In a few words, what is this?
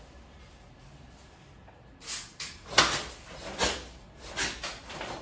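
karate gi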